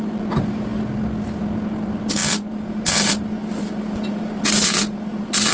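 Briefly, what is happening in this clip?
Repeated short hissing bursts of spray, about twenty of them at uneven intervals, over a steady low hum of shop equipment.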